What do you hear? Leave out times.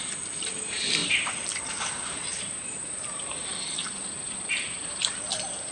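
Close eating sounds: fingers mixing biryani rice on banana leaves, chewing and lip smacks, heard as many small irregular clicks and smacks. Behind them, a steady high-pitched insect drone, like crickets.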